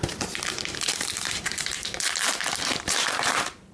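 Foil-plastic wrapper of a Topps Chrome trading-card pack crinkling and tearing as it is ripped open by hand, in a run of dense crackles that is loudest near the end.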